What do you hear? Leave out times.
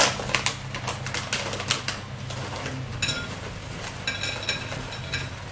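Plastic snack pouch crinkling as hands open it and dig into it.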